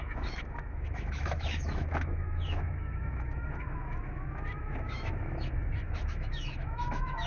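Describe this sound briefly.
Zebra finches chirping and calling in short, scattered notes over a steady low hum.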